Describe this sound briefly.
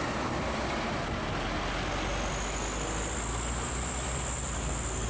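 Heavy diesel truck towing a trailer drives past, a steady rumble of engine and tyres on the road.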